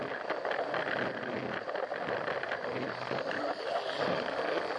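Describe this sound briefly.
Plarail toy train's small battery motor and plastic gears running steadily, heard up close from on board, with irregular clacks as the wheels run over the plastic track.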